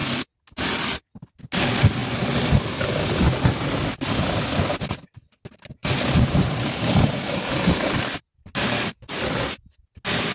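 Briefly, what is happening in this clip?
Craftsman cordless jigsaw cutting a round hole through an OSB subfloor sheet: a noisy, rasping saw sound that starts and stops abruptly several times.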